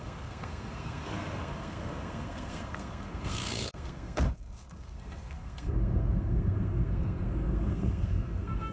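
Street noise, then a car door handle pulled with one loud sharp click as the door opens. This is followed by the steady low rumble of the car driving, heard from inside the cabin.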